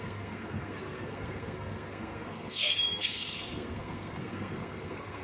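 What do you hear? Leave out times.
City bus idling at the curb with a steady engine hum, giving short sharp pneumatic air hisses several times.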